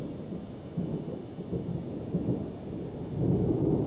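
Thunder rumbling from a lightning storm, a rolling low rumble that swells loudest near the end.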